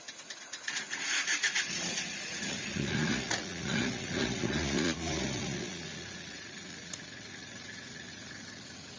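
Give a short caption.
Off-road UAZ engine revving in uneven bursts, rising and falling.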